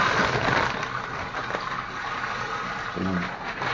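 Rice grains pouring out of a plastic bag into a plastic drum, a steady hiss that stops about a second in. After it, faint crinkling of the emptied plastic bag.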